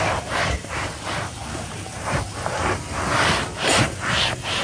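Microfiber cloth rubbing back and forth over a plastic car-door trim panel, a rhythmic swishing of two to three strokes a second, the finishing wipe after the panel was cleaned with foam shampoo.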